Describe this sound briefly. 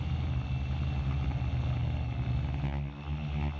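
A 450-size quadcopter's electric motors and propellers heard from a camera on its frame: a steady layered whine and buzz.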